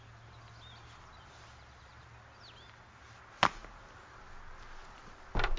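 Two sharp knocks about two seconds apart, the second the louder: a hog-panel gate knocking against its wooden gate frame.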